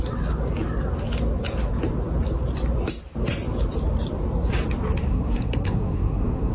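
Light metallic clicks and handling noise as synchronizer keys are set into the slots of a TR6060 transmission's synchro hub and slider, with two sharp clicks close together a little past the middle.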